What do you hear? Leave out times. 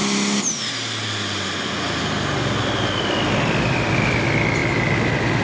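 John Deere pulling tractor's turbocharged diesel engine running at full throttle under load, with a high turbo whine above the engine note.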